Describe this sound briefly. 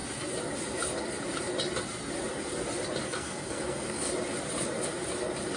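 Steady rush of a gas wok burner under a wok of frying rice noodles, with a metal ladle scraping and clinking against the wok as the noodles are tossed.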